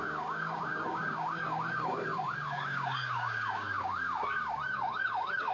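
Police car siren sounding a fast yelp, its pitch wailing up and down about three times a second without a break.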